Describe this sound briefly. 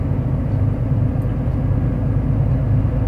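Steady low rumble of a semi-truck on the move, its engine and tyre noise heard from inside the cab while it cruises slowly behind another truck.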